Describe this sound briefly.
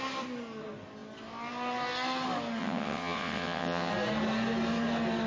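Tuned Fiat 127's four-cylinder engine held at high revs through a tight gymkhana run.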